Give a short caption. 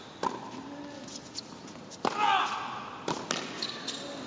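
Tennis ball bounced on a hard indoor court before a serve, a series of sharp single knocks at uneven gaps, with faint voices from a hushed arena crowd between them.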